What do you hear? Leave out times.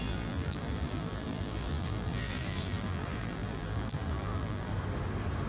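Slow-moving freight train: the diesel locomotive's engine running with a steady low rumble as the cars roll over the track, with a few scattered clicks.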